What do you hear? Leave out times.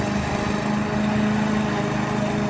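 Duricut 820 push lawn mower's 159 cc petrol engine running steadily while cutting grass.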